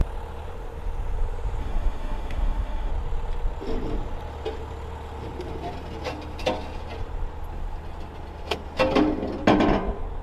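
Steady low hum of the crane's engine running as its winches lift the boat, with people's voices heard around the middle and again near the end.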